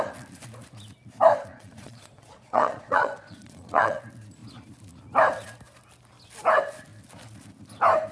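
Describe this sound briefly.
A dog barking repeatedly, about fourteen short barks, some single and some in quick pairs, at uneven gaps.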